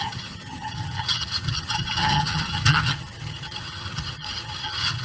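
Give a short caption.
Scraping and rubbing noise picked up by an underwater camera on a fishing rig over the seabed.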